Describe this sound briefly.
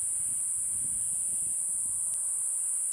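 Steady shrill chorus of night insects such as crickets, a high hiss that holds unbroken.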